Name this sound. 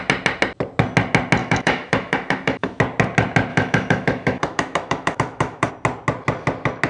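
mallet and chisel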